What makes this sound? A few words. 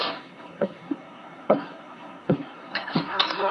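spoon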